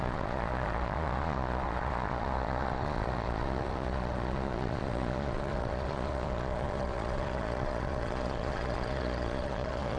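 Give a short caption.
Steady running noise of a road vehicle on the move, with a constant hum.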